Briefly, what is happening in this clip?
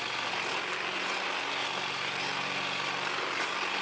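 Black+Decker GTC18504PC 18 V cordless hedge trimmer running steadily, its blades cutting along a privet hedge.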